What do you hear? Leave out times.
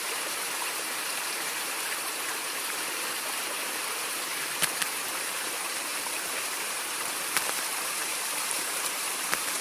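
Small waterfall splashing and trickling over layered rock ledges into a shallow pool: a steady, even rush of falling water.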